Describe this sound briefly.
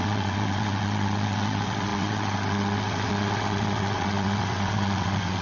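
CAT D6R XL crawler bulldozer's diesel engine running hard under load up close.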